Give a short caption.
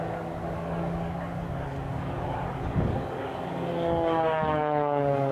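Extra 300 aerobatic propeller plane droning overhead.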